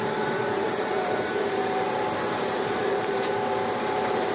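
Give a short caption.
John Deere 6330 tractor's diesel engine and the PTO-driven John Deere 1365 disc mower running steadily under load while cutting tall reed canary grass, heard from inside the tractor cab as an even drone with a steady hum.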